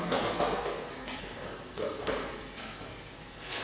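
A boy speaking quietly and haltingly, a few soft words or sounds in short bursts with pauses between.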